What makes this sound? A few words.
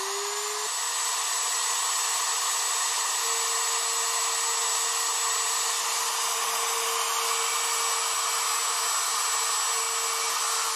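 CNC router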